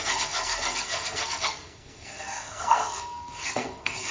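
Metal spatula scraping round a steel kadai, stirring a roasting butter-and-flour roux: rapid continuous scrapes for the first second and a half, then quieter, with a few more scrapes near the end. The steady stirring keeps the flour from forming lumps as it cooks.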